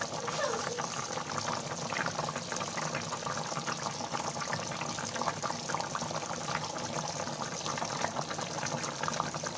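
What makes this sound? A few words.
simmering curry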